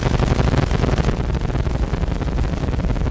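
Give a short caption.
Abstract sound-design soundtrack of an experimental film: a dense, loud, low rumbling noise.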